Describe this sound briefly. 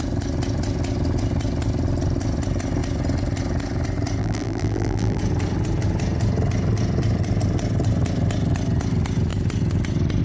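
Stihl 090G two-man chainsaw's large single-cylinder two-stroke engine idling steadily, a rapid even beat of firing strokes.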